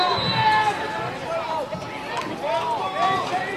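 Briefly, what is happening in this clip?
Several players' and bench voices calling and shouting across an open lacrosse field, overlapping at a distance.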